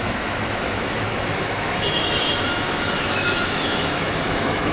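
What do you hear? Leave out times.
An SUV driving toward the camera on a dirt road shoulder, its engine and tyres over steady road-traffic noise, growing a little louder as it comes close.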